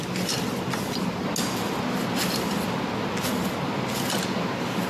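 Light metallic clicks, a handful spaced about a second apart, from a hand tool working the camshaft gear bolts as they are tightened, over a steady low hum.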